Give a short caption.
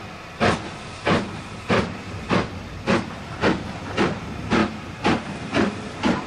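LMS Stanier Black Five steam locomotive No. 4767 pulling away from a standstill.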